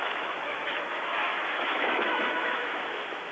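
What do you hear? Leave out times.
Ice hockey arena sound: a steady crowd murmur with a few faint knocks from the play, heard through a muffled, band-limited old TV broadcast soundtrack.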